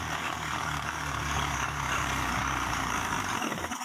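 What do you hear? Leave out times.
A 40 hp Yamaha outboard motor.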